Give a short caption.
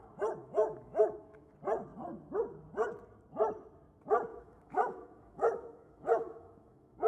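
Dog barking, about fourteen sharp barks at an even, quick pace.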